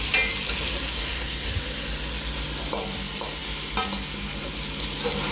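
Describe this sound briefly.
Pork pieces sizzling steadily as they brown in hot oil in a metal pot. A wire skimmer clinks against the pot several times as the pieces are turned.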